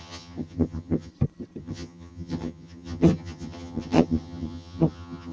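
Irregular knocks and thumps of someone moving about and handling tools inside a plywood cabinet carcass, with a few sharper knocks about halfway through and a brief low thud as he kneels.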